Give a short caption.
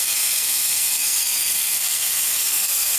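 Air plasma cutting torch on a portable CNC gantry cutter hissing steadily as it cuts through sheet steel.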